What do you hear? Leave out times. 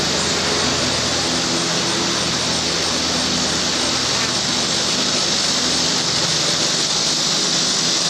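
Summer garden ambience: a steady buzz of insects and crickets.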